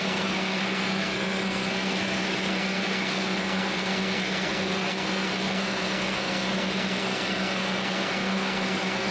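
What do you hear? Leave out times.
Small gasoline engine of a Woodland Mills bandsaw mill running steadily under load as the band blade cuts a board from a log.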